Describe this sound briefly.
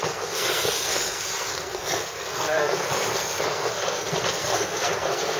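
Wind buffeting the microphone over water washing and splashing around a small sailboat under way, as a steady, gusty rush.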